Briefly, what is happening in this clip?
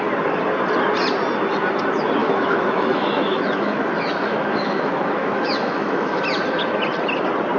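Many short chirps from small birds scattered throughout, over a steady background hiss.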